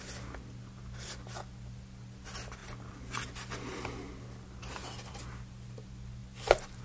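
Laser-cut plywood model parts being handled and fitted together: scattered light wooden clicks and soft scraping as the discs are turned and pressed into place, with one sharper click near the end.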